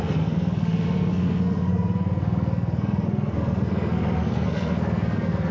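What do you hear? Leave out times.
Rental go-kart driving at speed, heard from onboard. Its engine note runs throughout and rises and falls as the kart speeds up on the straights and slows for the corners.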